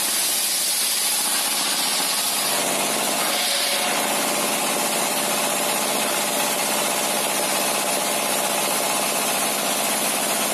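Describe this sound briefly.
Diesel-engine-driven homemade table circular saw ripping a large wooden beam.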